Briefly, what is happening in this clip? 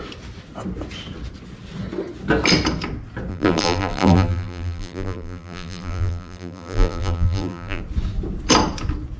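Metal hand tools clanking, clicking and scraping against engine parts in an irregular run, with clusters of louder knocks, as a stuck fitting on an LS V8 engine is worked loose with a wrench.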